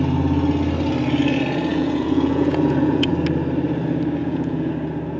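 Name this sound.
vehicle engine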